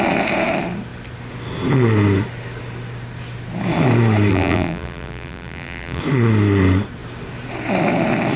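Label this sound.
snoring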